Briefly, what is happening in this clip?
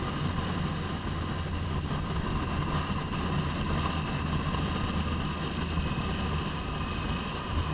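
Triumph motorcycle engine running steadily under way, with wind and road noise on the helmet-mounted microphone.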